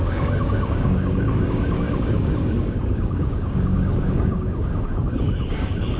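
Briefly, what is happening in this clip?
Police motorcycle siren sounding a fast, continuous rising-and-falling yelp, over a low rumble of engine and wind from a motorcycle riding at speed.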